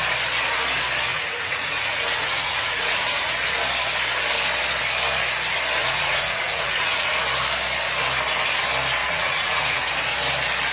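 Machine plastering: a steady hiss of mortar and compressed air jetting from a plaster spray gun onto a brick wall, over the low, steady hum of the spraying machine.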